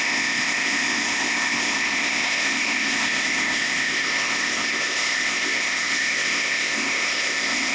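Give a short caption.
Horizontal band sawmill running, its band blade cutting lengthwise through a large log with a steady, high-pitched sawing hiss.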